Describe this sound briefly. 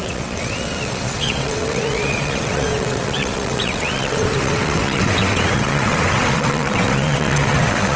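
Outdoor ambience of several birds calling: short chirps, a run of short low repeated notes and a high held trill, over a steady background hum.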